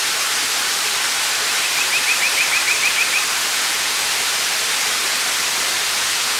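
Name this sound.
rain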